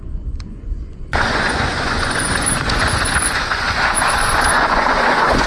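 Trek Slash 9.8 mountain bike riding down a dirt trail: a steady rush of tyre and wind noise, with the bike rattling. It cuts in suddenly about a second in, after a faint low rumble.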